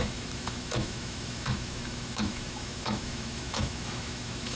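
Fingertips poking into soft shimmery slime, each poke giving a short sticky pop or click; six evenly spaced pops, about one every 0.7 seconds.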